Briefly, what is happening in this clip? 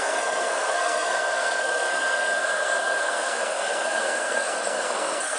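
Gas turbine of a 1/5-scale Kamov Ka-32 model helicopter spooling up.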